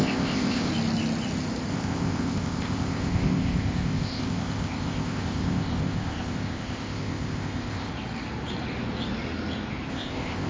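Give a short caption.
Steady road traffic noise from cars and motorcycles passing on the road beside a railway level crossing, with short high chirps now and then.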